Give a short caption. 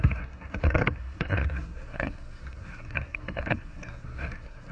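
Sailing catamaran under way.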